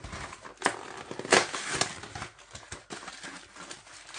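Cardboard carton of a frozen ready meal being opened and handled: irregular rustling and scraping of cardboard, with a few sharper scuffs about one to two seconds in.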